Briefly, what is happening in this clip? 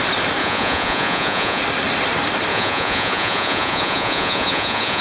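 Steady outdoor hiss of open seaside air.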